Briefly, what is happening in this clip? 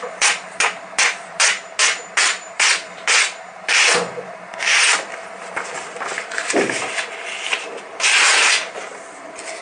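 A sharpened kitchen knife slicing through printed paper.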